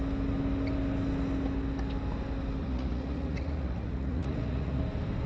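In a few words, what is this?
motor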